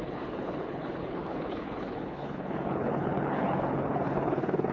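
AH-64 Apache attack helicopters flying in formation, with a rapid rotor beat over a steady engine hum. It grows louder about halfway through.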